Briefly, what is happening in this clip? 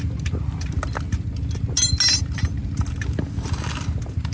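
Clicks and clinks of a knife and utensils while food is prepared.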